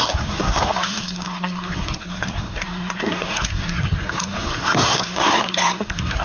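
Kayak paddle at work: the blade dipping and dripping in the water with small knocks against the plastic kayak, a sharp knock about five seconds in followed by a short splashy swish. A faint low steady hum lies under it.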